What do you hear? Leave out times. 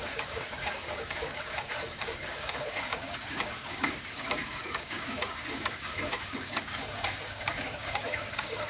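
A 1982 ZentRa pendulum wall clock with a Hermle movement ticking faintly and steadily: the escapement beating as the pendulum swings.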